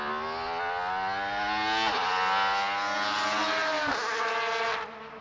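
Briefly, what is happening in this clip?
1996 Alfa Romeo 155 DTM V6 Ti's 2.5-litre naturally aspirated V6 racing engine revving hard as the car accelerates round the track. Its pitch climbs steeply in each gear and is broken by sharp cuts at the gear changes.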